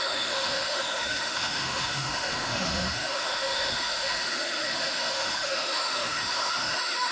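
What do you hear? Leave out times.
Motor-driven spindle with a small rotary grinding bit running steadily while onyx marble is held against it and ground, giving a continuous, even machine-and-grinding noise.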